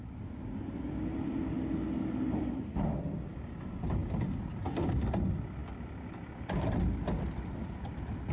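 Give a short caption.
Mack LEU garbage truck with a McNeilus Atlantic front-loader body and Curotto-Can arm.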